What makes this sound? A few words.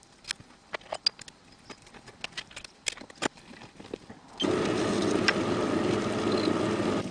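lathe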